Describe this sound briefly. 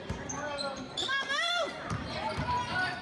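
Live basketball play on a hardwood gym court: the ball bouncing, sneakers squeaking, and spectators and players calling out in an echoing hall.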